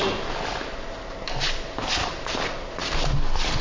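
Footsteps and shuffling on a studio floor, a series of irregular soft steps, with a low rumble of movement in the last second.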